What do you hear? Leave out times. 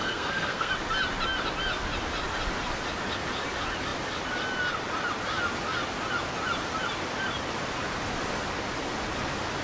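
Surf washing steadily over a rocky shore.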